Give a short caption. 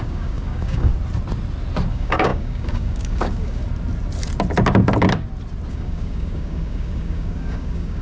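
Ratchet strap buckle clicking and clattering as it is loosened from a kayak.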